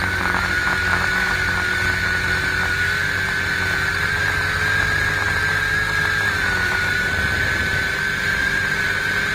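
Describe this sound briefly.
Electric motors and propellers of a WLtoys V262 quadcopter whining steadily as it hovers, heard from the camera on board; the pitch dips and rises slightly now and then.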